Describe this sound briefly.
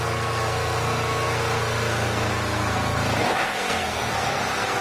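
Honda CB350 parallel-twin engine running on a test stand, a steady even note.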